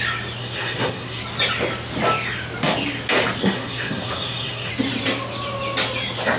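Chickens clucking, with a few knocks and a sharp clunk about halfway through.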